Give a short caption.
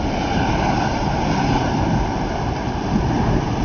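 Flash flood of mud and debris rushing down a mountain torrent channel.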